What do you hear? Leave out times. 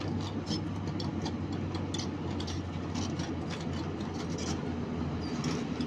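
Hyundai R220LC-7 crawler excavator's diesel engine running steadily.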